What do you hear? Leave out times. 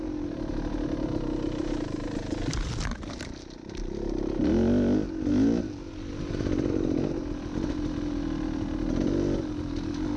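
Dirt bike engine running under way on a rough trail.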